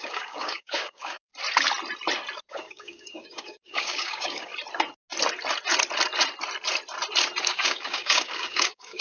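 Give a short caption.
Water splashing and dripping in irregular bursts broken by short pauses, as hands work in it.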